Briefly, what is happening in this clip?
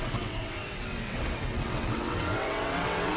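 Lamborghini Huracán Super Trofeo Evo2's V10 race engine heard from inside the cockpit, accelerating hard through the gears: the revs climb, drop at each upshift and climb again.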